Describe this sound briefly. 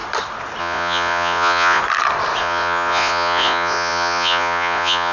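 Sharp clicks and taps of a plastic food container being opened and tapped to shake out cat food.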